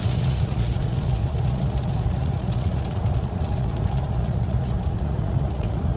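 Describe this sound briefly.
Car driving on a rain-soaked highway, heard from inside the cabin: a steady low drone of engine and road noise under an even hiss of tyres on the wet road, with the windshield wipers going.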